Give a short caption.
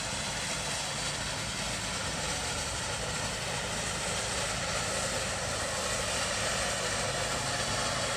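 Steam traction engine working hard under load for the spark show, its exhaust making a steady loud noise as the stack throws sparks, with voices mixed in.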